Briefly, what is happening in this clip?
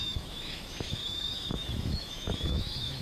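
Many small birds chirping and twittering together in a continuous high chorus, with scattered sharp clicks and low thumps underneath.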